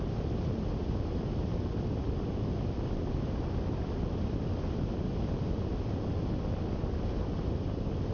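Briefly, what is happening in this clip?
Steady, loud rushing noise of air on a camera carried high in flight, even throughout with no distinct engine tone.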